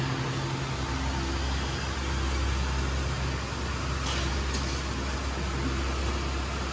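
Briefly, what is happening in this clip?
Engine of a moving vehicle running steadily, heard from inside the cabin as a low, even hum with road and cabin noise.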